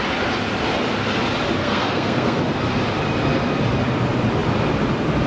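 The two Rolls-Royce Trent 700 turbofans of an Airbus A330-300 at takeoff climb thrust, passing low overhead: a loud, steady jet engine noise whose deeper part grows stronger in the second half.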